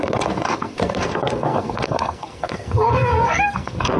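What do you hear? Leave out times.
A ginger cat and a red fox play-fighting.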